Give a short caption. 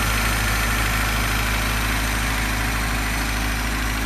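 Carburetted four-cylinder VAZ-2105 engine, swapped into a VAZ-2101 Zhiguli, idling steadily with its air cleaner off.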